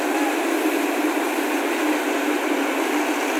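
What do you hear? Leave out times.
Mobile crane's diesel engine running steadily as it hoists a steel girder member.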